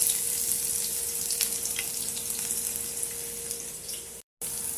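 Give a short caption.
Chopped garlic sizzling in hot olive oil in a nonstick frying pan.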